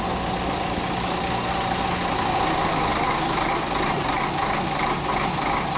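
Mobile truck crane's diesel engine running steadily under load while hoisting a truck, with a steady high whine over the engine.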